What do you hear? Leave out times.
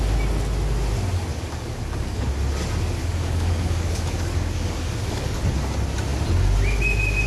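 Chao Phraya passenger boat's engine rumbling low while the boat comes alongside a pier.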